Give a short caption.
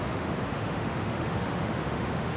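Sea surf: a steady, even rushing of waves, with no single wave breaking out above the rest.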